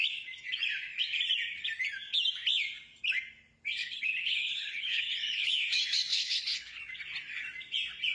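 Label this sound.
bulbul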